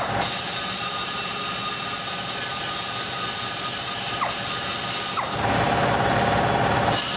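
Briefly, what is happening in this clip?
Die grinder spinning a burr and cutting metal inside an aluminum cylinder head's exhaust port: a steady high whine with grinding noise.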